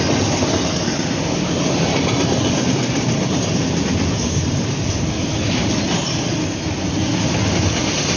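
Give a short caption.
Double-stack intermodal well cars rolling past close by, their steel wheels on the rails making a steady, loud running noise.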